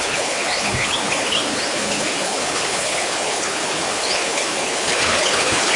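Outdoor ambience: a steady hiss with a few short, high bird chirps scattered through it.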